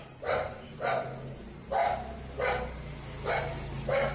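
A dog barking repeatedly, about eight short single barks at a fairly even pace.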